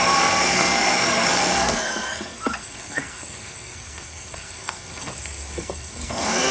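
Electric pressure washer motor running with a steady whine, cutting off abruptly about two seconds in; a few light knocks follow, and the motor starts up again near the end.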